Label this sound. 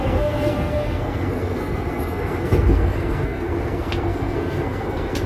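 tube train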